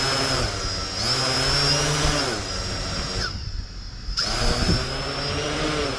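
Holybro X500 V2 quadcopter's brushless motors and propellers spinning up and down on the ground in short throttle blips, short of lift-off. Each run is a whine that rises and then falls in pitch; one dies away under a second in, and two more come about a second in and again after about four seconds.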